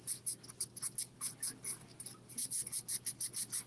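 Hands rubbing and pressing down on construction paper, smoothing a glued paper strip flat: a quick series of short rubbing strokes, several a second.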